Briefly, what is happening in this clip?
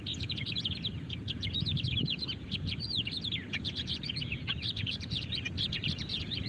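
Small songbirds chirping continuously in a dense run of quick, falling notes.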